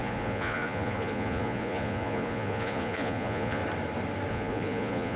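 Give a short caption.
Knife tapping and knocking on a cutting board while paneer is cut, a handful of scattered clicks over a steady background hiss.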